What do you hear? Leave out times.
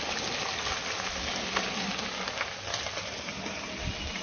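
Small fish sizzling as they fry in hot mustard oil.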